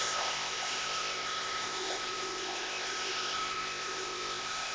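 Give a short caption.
iRobot Roomba robot vacuum running on a tile floor: a steady whirring hum with a high whine held throughout, and a few light knocks along the way.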